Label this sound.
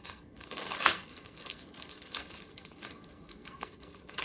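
plastic bag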